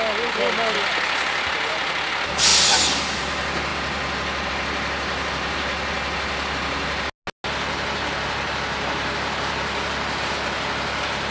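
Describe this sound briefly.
Military cargo trucks' engines running steadily.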